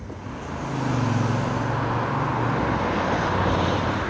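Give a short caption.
A passing vehicle's engine.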